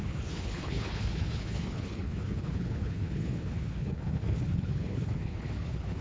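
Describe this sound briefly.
Busy street traffic: a steady low rumble of car and motorbike engines, with voices in the background.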